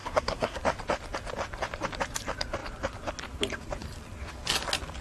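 Close-miked chewing of soft chocolate cake: quick, wet mouth clicks and smacks with a brief louder rustle about four and a half seconds in.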